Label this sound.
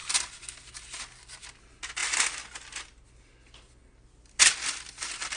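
parchment paper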